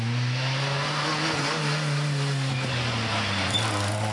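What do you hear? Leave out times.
Rally car engines revving hard, pitch climbing and dropping again and again through gear changes and lifts, with tyres squealing through the corners.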